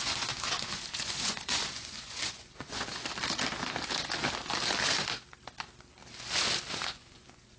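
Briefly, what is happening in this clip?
Bubble wrap and plastic packaging crinkling and rustling as hands rummage through a parcel and lift out bagged RC tires.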